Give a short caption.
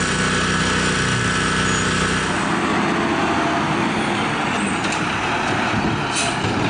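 Garbage truck engine running.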